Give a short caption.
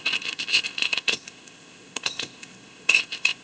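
Clutch plates of a GM NP246 transfer case clinking and clicking irregularly as the steels and frictions are stacked one by one into the clutch drum, a few of the metal plates giving a short ring.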